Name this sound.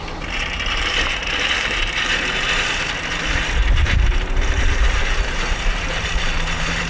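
model airplane motor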